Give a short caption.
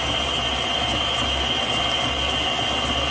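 Electric stand mixer running steadily, its flat beater turning through cake batter of eggs beaten into creamed butter and sugar in a steel bowl; a motor whine with a steady high tone.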